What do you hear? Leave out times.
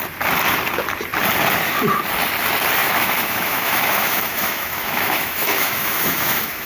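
Plastic bags rustling and crinkling as a bundle wrapped in clear plastic is pulled out of a black garbage bag.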